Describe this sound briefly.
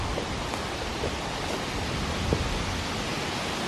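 Steady rushing outdoor noise with a low rumble, and a few faint footsteps on a dirt path.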